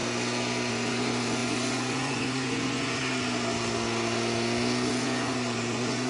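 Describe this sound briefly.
Small backpack engine of a mini tea plucking machine running steadily while the cutter is worked across tea bushes; its pitch wavers slightly up and down.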